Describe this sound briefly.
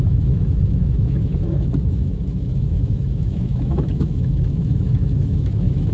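Steady low rumble of a car driving on a wet road, heard from inside the closed cabin.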